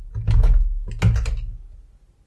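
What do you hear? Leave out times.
Keystrokes on a computer keyboard, a quick run of clicks with a low thud under each.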